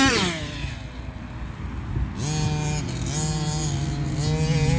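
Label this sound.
RC car engine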